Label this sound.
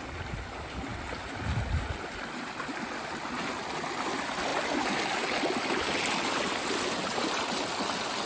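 stream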